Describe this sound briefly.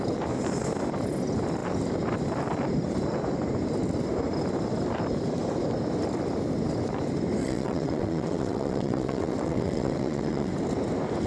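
Steady, loud wind rush over the microphone, with the rolling noise of an electric bicycle riding at about 36 km/h on asphalt.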